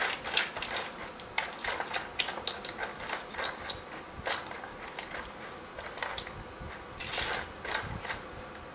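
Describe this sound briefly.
Small metal parts and screws clicking and rattling as a hand rummages through a plastic parts tray, in a dense, irregular run of clicks.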